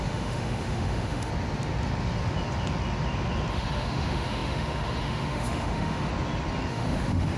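Steady low rumble of background noise with no distinct source, and a brief low thump about seven seconds in.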